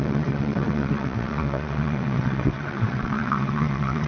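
A 54-foot Cheoy Lee trawler's engine running steadily underway: a low, even drone heard from inside the wheelhouse.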